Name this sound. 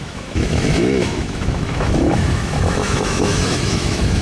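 bird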